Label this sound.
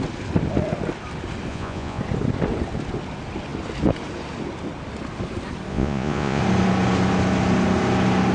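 boat engine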